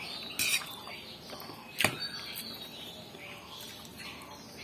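Close-up eating sounds: a metal fork stirring and lifting chow mein noodles on a plate, with one sharp click of the fork against the plate about two seconds in.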